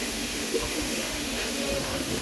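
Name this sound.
steam locomotive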